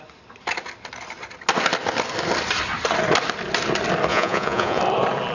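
Skateboard rolling over concrete, the wheels' noise scattered with clacks and knocks of the board, as a trick attempt ends in a slam and the board rolls away from the fallen skater. It cuts off suddenly near the end.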